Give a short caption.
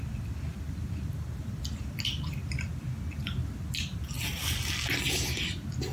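Close-up chewing of juicy watermelon flesh: soft, wet mouth clicks and smacks, scattered at intervals.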